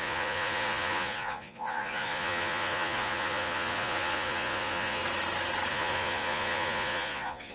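Gammill Statler Stitcher computer-guided longarm quilting machine stitching through a quilt: a steady whir of motor and needle. It drops out briefly about one and a half seconds in and again near the end.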